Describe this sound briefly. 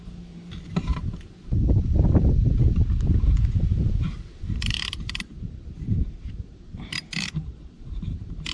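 Wrench and socket ratchet tightening a cable nut onto a terminal stud of a boat battery switch: many sharp metallic clicks.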